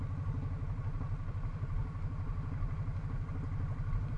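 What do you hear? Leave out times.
Cruiser motorcycle engine running steadily under way, heard from the rider's seat.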